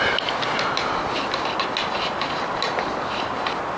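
Scattered light clicks and knocks of a T-handle wrench and loose motorcycle parts being handled during disassembly, about one every half second to second, over a steady hiss.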